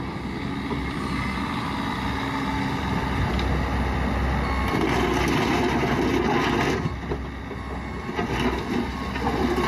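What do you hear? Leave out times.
Bobcat E55 mini excavator's diesel engine running steadily as the machine works its boom, arm and bucket.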